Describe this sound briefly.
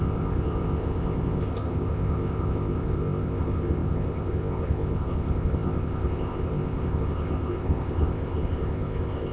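Volvo ALX400 double-decker bus cruising at speed, heard from inside on the upper deck: a steady low rumble of engine and road noise with a faint steady whine on top.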